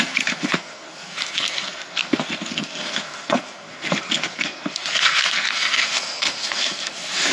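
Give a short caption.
Split firewood pieces being set down and stacked in a fire pit: scattered wooden knocks and clunks.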